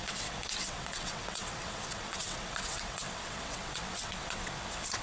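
Tarot cards being shuffled and handled: a string of irregular sharp card snaps and flicks.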